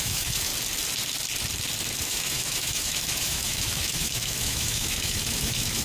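Heavy rain pouring down steadily, a dense even hiss of falling drops.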